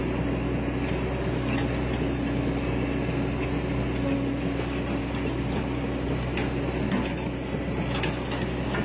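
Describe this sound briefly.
Excavator diesel engine running steadily.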